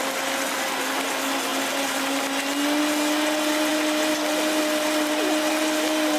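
Countertop blender running at full speed, blending fresh fruit into juice: a steady motor whine that rises a little in pitch and gets slightly louder about two and a half seconds in, then holds steady.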